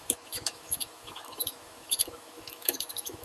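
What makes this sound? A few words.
computer mouse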